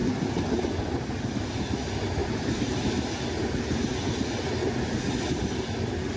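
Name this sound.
train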